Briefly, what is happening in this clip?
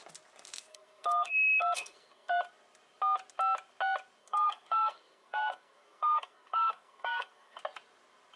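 DTMF touch-tones from a Kenwood MC-44DM microphone's keypad. A few faint clicks come first.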